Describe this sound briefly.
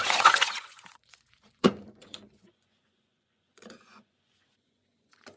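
Kitchen handling sounds: scattered clinks, knocks and clatter of a metal pot and dishes.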